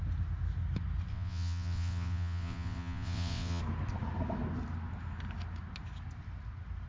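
Two short hisses of an aerosol spray can, about one and three seconds in, as liquid is sprayed onto the rubber exhaust hanger to work it loose, over a low steady rumble that fades a little toward the end.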